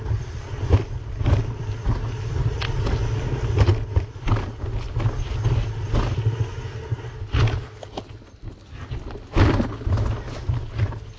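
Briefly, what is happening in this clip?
Riding a bicycle at speed: a steady low wind rumble on the microphone, with frequent sharp rattles and knocks as the bike is jolted.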